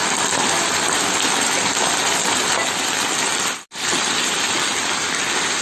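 Steady sizzling of onions, capsicum and sauce frying in a non-stick pan as pre-fried chicken pieces are tipped in. The sizzle drops out for a moment about three and a half seconds in.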